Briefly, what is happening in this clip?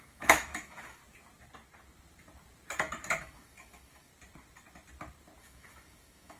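Three-prong metal transfer tool clicking against the latch needles of a knitting machine's needle bed as stitches are lifted and moved by hand.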